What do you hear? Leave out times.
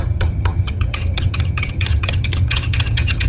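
Round stainless-steel sieve tapped and shaken by hand to sift almond flour and powdered sugar.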